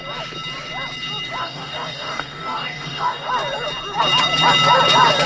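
Several dogs barking and yelping in quick succession, the barking growing louder and denser about three and a half seconds in, as guard dogs close in on a scent.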